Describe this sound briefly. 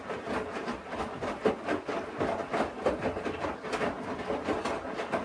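Hoover Dynamic front-loading washing machine tumbling a wet wash load: water sloshing and clothes splashing in the turning drum, with frequent small knocks.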